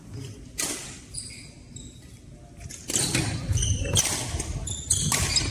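Badminton doubles rally on a wooden hall floor: sharp racket hits on the shuttlecock, with shoe squeaks and footfalls. A single hit comes about half a second in, then the rally gets busier and louder from about two and a half seconds in.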